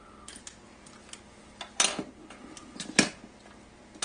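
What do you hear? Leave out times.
Plastic housing of a Leviton 20-amp GFCI receptacle being pried apart by hand: scattered clicks and snaps.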